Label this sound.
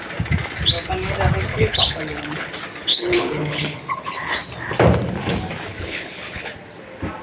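bird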